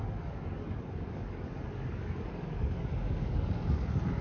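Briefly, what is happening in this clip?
City street traffic at a road junction: vehicles passing, with wind rumbling on the microphone.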